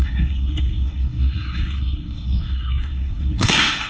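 A single rifle shot, sharp and loud, about three and a half seconds in, fired to finish off a wounded nutria that is still twitching. A low steady rumble runs underneath.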